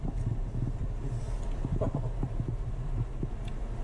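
Close-up chewing of maktak, bowhead whale skin and blubber, heard as irregular wet clicks and crackles over a steady low rumble on the microphone.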